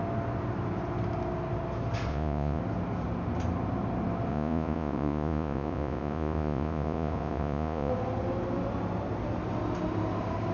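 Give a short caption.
MTR M-Train electric multiple unit accelerating away from a station, heard from inside the carriage.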